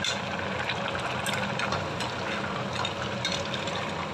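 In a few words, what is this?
spoon stirring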